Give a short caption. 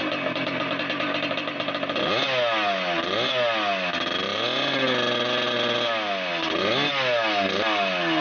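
1999 Kawasaki KX80's small single-cylinder two-stroke engine, heard close at its FMF silencer: idling.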